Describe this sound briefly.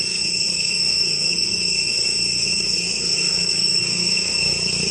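Steady, high-pitched drone of insects calling without a break.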